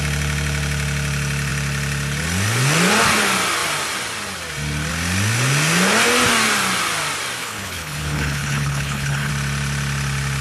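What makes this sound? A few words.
car engine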